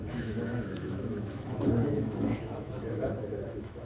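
Muffled background chatter of people talking, heard through clothing pressed over the microphone, with a faint steady high tone for about a second near the start.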